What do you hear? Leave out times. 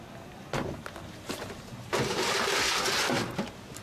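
A rotten, mushy pumpkin breaking apart and dropping in chunks into a galvanised metal bucket: several sudden crunching crashes.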